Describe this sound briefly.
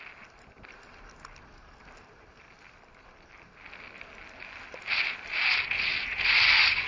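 Skis sliding and carving down a packed-snow piste.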